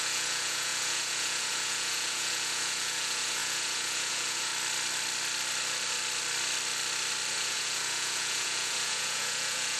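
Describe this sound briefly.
Small portable camping generator's engine running steadily under light load.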